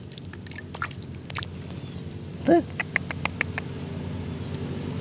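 Shallow stream water running steadily, with scattered sharp clicks, one short squeaky pitched sound about halfway through, and then a quick run of about six clicks.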